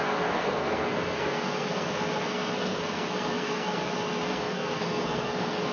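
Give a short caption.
Airliner jet engines running steadily: an even rush of noise with a steady hum under it.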